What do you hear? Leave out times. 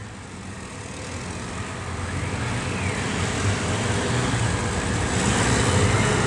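Several motorcycle engines running at low speed, rising and falling as the bikes weave slowly through a tight cone course.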